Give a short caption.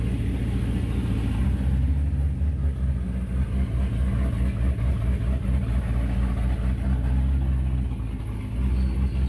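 Twin-turbocharged 6th-gen Camaro SS's 6.2-litre LT1 V8 idling.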